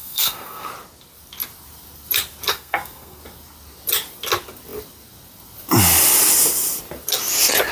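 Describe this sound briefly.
Light metal clicks and taps, scattered irregularly, as a harmonic balancer's hub and outer ring are handled and lined up under a hydraulic bottle-jack press.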